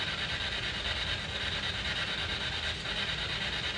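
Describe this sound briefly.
SB7 spirit box sweeping through radio stations: a steady, choppy hiss of static.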